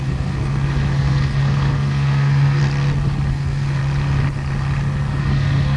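Small antique tractor's engine running steadily under heavy load as it pulls the sled down the track, the drone swelling slightly a couple of seconds in.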